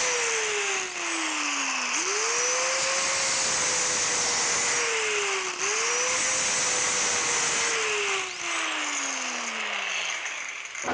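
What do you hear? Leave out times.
Angle grinder with a thin cut-off disc cutting through the sheet steel of a Classic Mini's old scuttle panel. The motor pitch sags each time the disc bites and climbs back as it frees, several times over.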